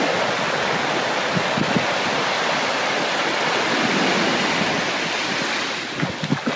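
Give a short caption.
Small ocean waves breaking and washing up a sandy beach.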